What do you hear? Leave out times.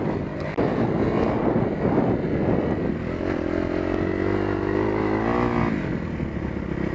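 Kawasaki KX250F motocross bike's single-cylinder four-stroke engine revving up and down while being ridden.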